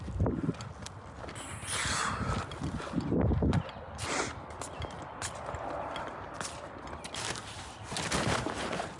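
Footsteps crossing gravel and a concrete slab with scattered knocks and handling noise. There are two louder thumps, one a little over a third of the way in and one near the end.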